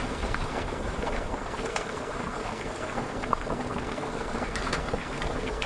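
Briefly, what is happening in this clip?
Chicken deep-frying in a cauldron of hot oil: a steady sizzle with scattered sharp pops and crackles.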